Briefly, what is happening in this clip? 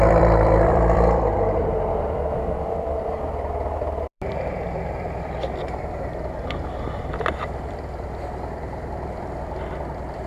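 UAZ-469 off-roader's engine revving up and down as it churns through a muddy rut, growing louder as it comes close and fading after it passes.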